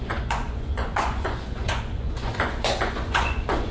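Table tennis rally: the ball clicking off the paddles and bouncing on the table in a quick run of sharp clicks, about three a second.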